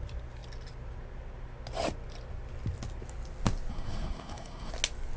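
Clear plastic wrapper on a trading-card pack being torn open and crinkled, with a few sharp clicks and rustles that get busier from about three and a half seconds in.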